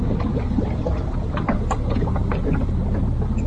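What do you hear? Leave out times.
Steady low rumble of the tow vehicle's engine as it reverses a rowboat on its trailer down into a lake.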